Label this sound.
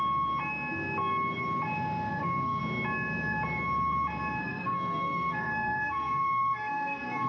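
alarm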